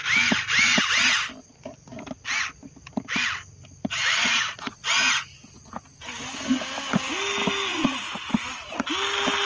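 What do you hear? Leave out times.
Electric motors and gearboxes of a Huina RC toy excavator whining as the arm and bucket move.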